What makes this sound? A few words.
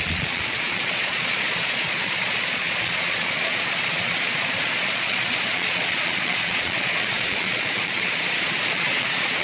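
waterfall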